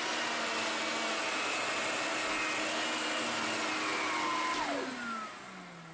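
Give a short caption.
Electrolux Grand Marquise model 1521 canister vacuum cleaner running steadily with a whine.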